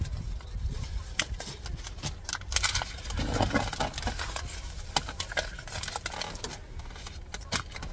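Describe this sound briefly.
Hands handling food packaging at close range.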